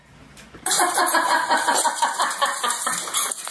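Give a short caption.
Small dog yipping and barking in short excited cries.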